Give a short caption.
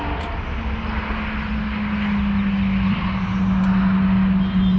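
Yamaha XVS 650 Drag Star Classic's V-twin engine running on the move.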